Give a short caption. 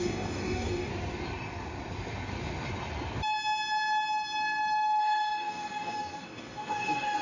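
Indian Railways electric locomotive sounding its horn over the noise of an express train running through at speed.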